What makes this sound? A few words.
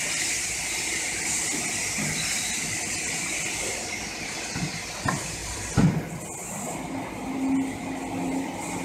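filling machine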